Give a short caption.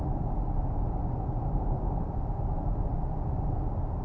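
Interior cabin noise of a Kia Optima Plug-in Hybrid at motorway speed: a steady, low rumble of road and wind noise.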